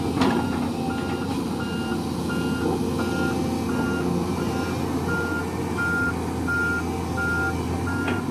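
Volvo EW205D wheeled excavator's diesel engine running under its travel alarm, which beeps steadily about one and a half times a second as the machine drives over rubble. A sharp metallic clank comes about half a second in, and another near the end.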